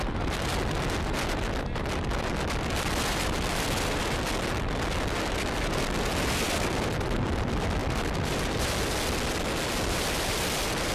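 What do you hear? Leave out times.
Strong storm wind blowing across the microphone: loud, constant wind noise that covers everything else.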